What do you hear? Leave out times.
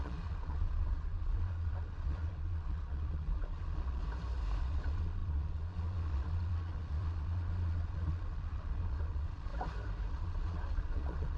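Steady wind buffeting the microphone with water rushing past, aboard a sailboat under way.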